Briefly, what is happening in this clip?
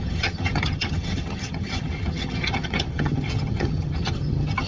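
Hands working plastic bumper trim and a screw by hand: scattered small clicks, taps and scrapes.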